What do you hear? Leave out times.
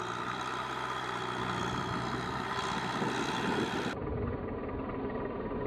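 Farm tractor's diesel engine running under load as the tractor works through deep mud, its pitch wavering a little, with repeated knocks and clatter from the wheels and implement.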